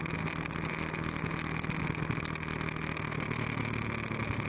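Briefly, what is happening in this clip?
Ducati 1098S's V-twin engine running steadily at cruising speed, heard over wind rush from the bike-mounted camera.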